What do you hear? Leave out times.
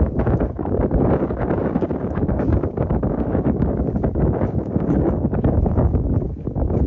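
Wind buffeting the microphone, with footsteps knocking on the wooden boards of a jetty.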